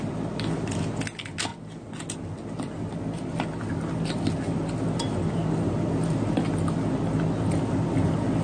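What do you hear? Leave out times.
Eating sounds: chewing, and a wooden fork clicking and scraping against a ceramic bowl while stirring soup noodles.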